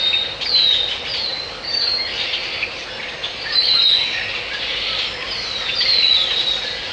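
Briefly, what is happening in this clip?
Wild birds calling: short chirps that slide downward, repeated over and over, over a denser background of other bird calls.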